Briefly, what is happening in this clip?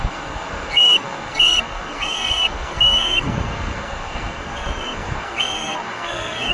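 Ospreys at the nest calling.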